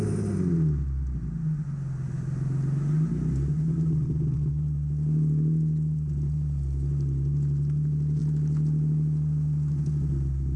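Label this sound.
car exhaust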